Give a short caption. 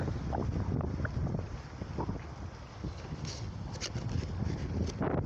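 Strong wind buffeting the phone's microphone, a loud, uneven rumble with gusts, over water around a small boat.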